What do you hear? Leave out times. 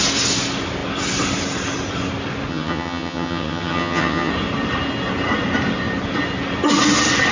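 A squatting lifter's hard, rushing breaths between heavy barbell back-squat reps.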